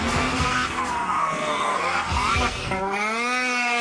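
Snowmobile engine revving up and down as the sled skims across water, then holding a steady high pitch from about three seconds in.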